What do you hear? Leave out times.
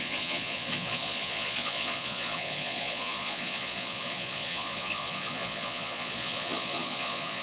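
Pork steaks sizzling steadily in hot oil and sauce in a pot, with a few sharp clicks of metal tongs against the pot.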